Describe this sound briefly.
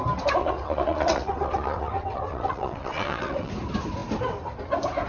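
A flock of chickens clucking in short, repeated calls, with a few sharp clicks among them.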